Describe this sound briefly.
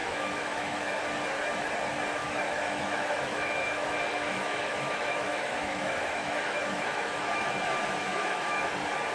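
Handheld hair dryer blowing steadily, a constant rush of air with a steady whine in it.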